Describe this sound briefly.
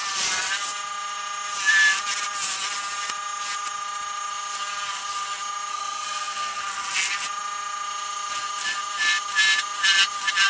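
Wood lathe running with a steady high whine.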